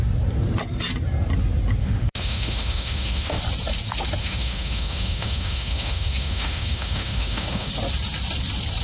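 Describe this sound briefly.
Sour soup being ladled from an aluminium pot into a bowl: liquid pouring and splashing as a steady watery hiss, with a few light clinks of the metal ladle.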